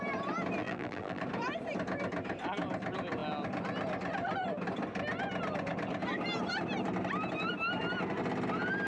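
Roller coaster train climbing its lift hill: a rapid, even clacking from the lift chain and anti-rollback dogs over a steady mechanical hum. Riders' whoops and held shrieks grow over the last few seconds as the train nears the crest.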